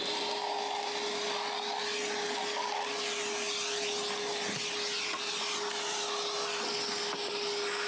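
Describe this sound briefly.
Milwaukee M12 FUEL 1.6-gallon cordless wet/dry vacuum running steadily on a full 12-volt battery: a constant motor whine over the rush of air.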